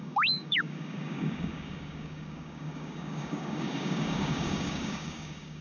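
Surf washing on a sandy beach, with wind buffeting the microphone; the wash swells louder about three and a half seconds in and eases off again. About half a second in, a brief, loud whistle glides sharply up and then back down.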